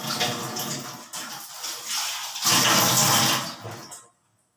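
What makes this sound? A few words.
running water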